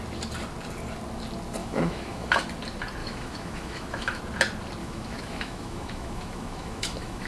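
A person chewing and biting food close to the microphone, with several short sharp clicks scattered through, over a steady low hum.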